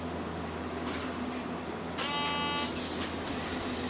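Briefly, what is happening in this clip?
Hiroshima Electric Railway 800-series tram running between stops, heard from inside the car: a loud, steady low rumble of motors and wheels on the track.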